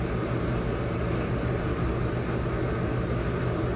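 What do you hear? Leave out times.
Steady machine hum with a hiss over it, even and unchanging, with a few faint ticks.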